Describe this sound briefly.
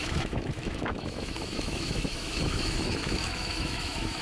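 Wind buffeting the microphone and the rumble of a mountain bike riding over a dirt trail, with irregular knocks from bumps.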